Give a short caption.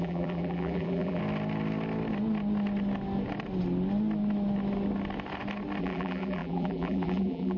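Rally car's engine heard inside the cabin, driven hard along a special stage: the engine note climbs in pitch under acceleration and drops back at each gear change or lift, over and over.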